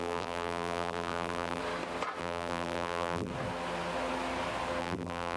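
A steady mechanical drone at one constant pitch, like a motor or engine running, with three brief dropouts.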